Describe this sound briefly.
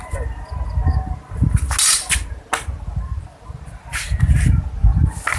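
Long two-handed blades striking each other in an eskrima partner drill: about ten sharp, irregular clacks.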